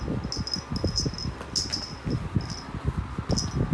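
Small bell on a cat teaser wand jingling in short, irregular bursts, several a second, as the wand is shaken, over rustling and soft bumps from the bedding and the cat.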